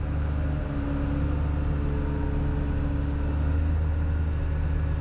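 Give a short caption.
Wheel loader's diesel engine running steadily, heard from inside the cab while driving.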